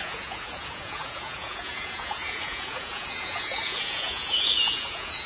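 Birds chirping over a steady background hiss, with louder, higher chirps from about three and a half seconds in.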